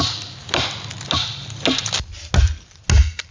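A TB Outdoors Vengeur survival knife chopping into a thin wooden pole: seven sharp strikes at about two a second, the last three landing harder with a deeper thud.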